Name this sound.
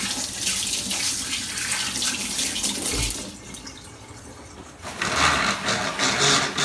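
faucet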